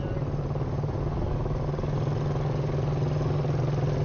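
Several small step-through motorcycles riding past at low speed, their engines running with a steady drone.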